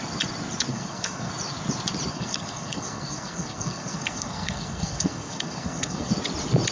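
Small animals chirping: rapid, high-pitched chirps and sharp clicks repeating throughout, with a single low thump near the end.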